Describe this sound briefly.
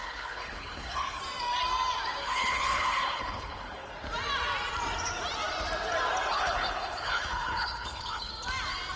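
Basketball bouncing on a hardwood gym floor during play, with players' voices shouting and calling out across the court throughout.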